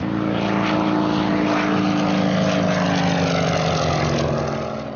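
Single-engine piston propeller aircraft flying overhead, its engine running loud and steady with the pitch sinking slightly as it passes. The sound cuts off shortly before the end.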